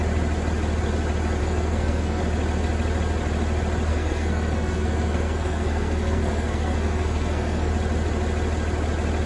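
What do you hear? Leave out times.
2009 Cummins ISX inline-six turbodiesel idling steadily, a deep, even running sound that holds unchanged throughout.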